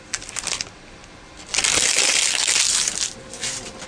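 A few light clicks of handling, then a foil pack wrapper being crumpled up. The crinkling starts loud a little under two seconds in and lasts about a second and a half.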